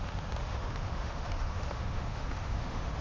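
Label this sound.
rain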